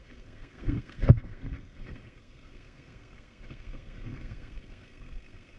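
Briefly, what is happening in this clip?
Mountain bike riding fast over a dirt singletrack: tyres rumbling on the trail and wind buffeting the microphone.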